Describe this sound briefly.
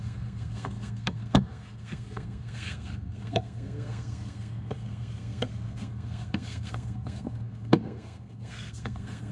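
Plastic A-pillar trim on a BMW X3 being pressed onto the pillar by hand, its clips snapping in with a few sharp clicks.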